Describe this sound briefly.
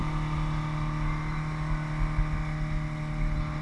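Outboard motor running steadily at speed, with the rush of wind and churning wake over it.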